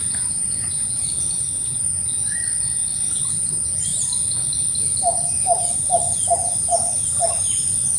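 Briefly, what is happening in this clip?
Steady high-pitched insect drone.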